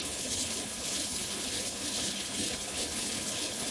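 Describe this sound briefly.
Cut squid pieces sizzling in oil in a nonstick frying pan, stirred with a spatula, with a few light taps of the utensil on the pan.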